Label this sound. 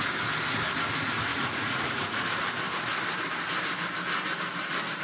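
steam train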